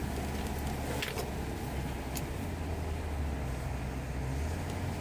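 Inside the cabin of a moving 1979 Ford Granada 3.0 automatic: its V6 engine gives a steady low drone under tyre noise on a wet road. A single sharp click comes about a second in.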